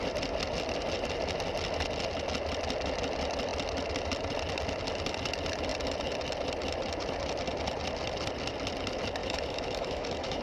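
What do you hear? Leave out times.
Garden-scale model train rolling along its track, heard from a camera riding on one of its open wagons: a steady, close rattle of wheels on the rails.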